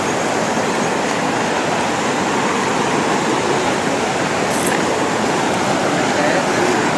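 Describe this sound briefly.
Steady rushing of a swollen, muddy river in flood, running high and fast.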